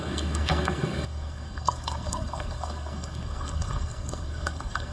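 One sharp knock on a wooden cutting board about a second in, then liquor poured from a glass bottle into a stainless steel cup, trickling and splashing softly.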